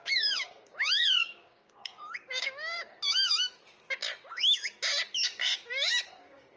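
Indian ringneck parakeet giving a rapid string of about a dozen loud squawks and chattering calls, each sliding up and down in pitch, ending about six seconds in.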